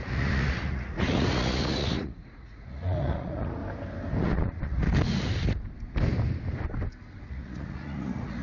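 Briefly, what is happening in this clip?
Wind rushing over the onboard camera's microphone as the Slingshot reverse-bungee capsule swings and bounces.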